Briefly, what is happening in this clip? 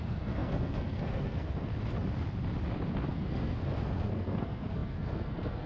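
Steady wind buffeting the microphone of a moving vehicle, over a low rumble of the vehicle and its tyres on the road.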